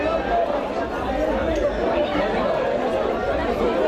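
Crowd chatter: many guests talking at once, a steady mass of overlapping voices with no one voice standing out.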